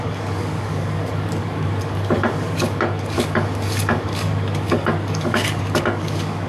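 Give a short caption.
Wooden spatula spreading thick yogurt over chickpeas and potatoes in a glass bowl: soft squishing and scraping with scattered light clicks of the spatula against the glass. A steady low hum runs underneath.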